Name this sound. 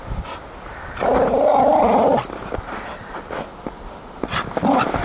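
dog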